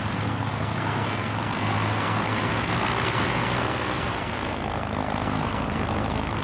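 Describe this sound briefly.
Light aircraft piston engines and propellers running at taxi power as the planes taxi past one after another. The engine note swells and fades as each aircraft goes by.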